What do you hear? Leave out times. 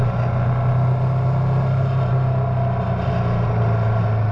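Motorcycle engine under way.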